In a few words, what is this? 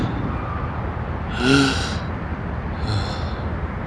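breathing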